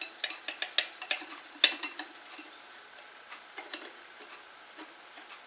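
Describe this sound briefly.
Scattered light metallic clicks, clinks and scrapes of a small sheet-metal guard plate being handled and screwed onto the bandsaw's motor end.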